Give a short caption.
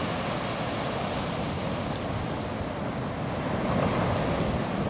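Ocean surf: waves breaking and washing in as a steady rush, with some wind on the microphone.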